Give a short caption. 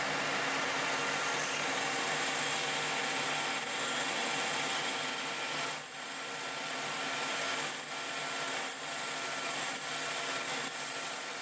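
Colchester Master 2500 lathe running with its chuck spinning while a parting tool cuts a thin spacer ring off a tube: a steady machine hum with a hiss of cutting.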